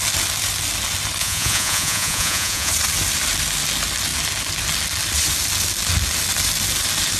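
Shredded cabbage, bell pepper and chicken sizzling steadily in a wok as a spatula tosses them, with a few sharper strokes of the spatula against the pan. The sound cuts off suddenly just before the end.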